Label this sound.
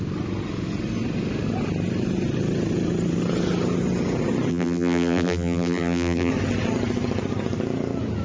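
street traffic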